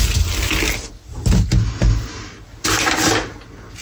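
Byrek dough being rolled out with a long thin wooden rolling pin (oklava): scraping, rustling rolling strokes over the floured work surface, with a few dull knocks near the middle.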